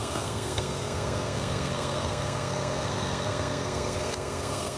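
Motorised crop sprayer running steadily, its motor giving an even drone.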